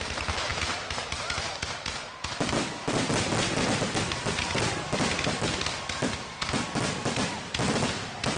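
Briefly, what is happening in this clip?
Aerial fireworks going off.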